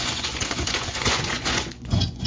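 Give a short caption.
Dry rice vermicelli crackling and snapping as blocks of it are pressed and broken by hand in a stainless steel skillet, with a few soft thumps.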